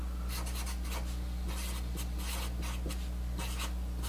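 Sharpie felt-tip marker writing on paper: a quick run of short pen strokes as symbols are written out. A steady low electrical hum sits underneath.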